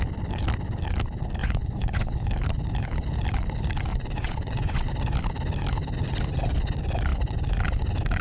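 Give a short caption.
ASMR 'helicopter' trigger worked close on the microphone: a loud, steady low rumble with a fast, even pulsing of strokes on top, like rotor blades.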